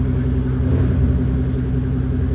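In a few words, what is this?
car engine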